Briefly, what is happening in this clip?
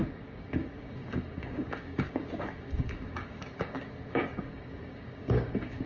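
A deck of tarot cards being shuffled by hand, with sharp taps and clicks at irregular moments as the cards are knocked together and set down on the table.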